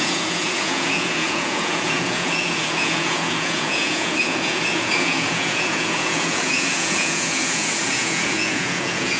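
Machinery of a puffed-snack processing line running, a steady loud mechanical din with recurring high-pitched squeaks.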